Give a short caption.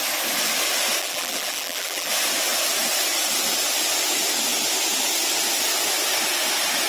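Waterfall pouring over rock ledges into a plunge pool: a steady, unbroken rush of falling water.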